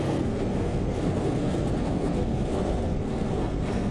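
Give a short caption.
Class 171 Turbostar diesel multiple unit running at speed, heard from the driver's cab: a loud, steady rumble of the diesel engine and the wheels on the rails.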